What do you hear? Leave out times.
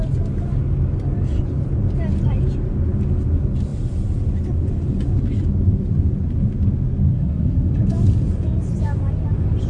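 Steady low rumble of a car's engine and tyres on the road, heard from inside the cabin while driving.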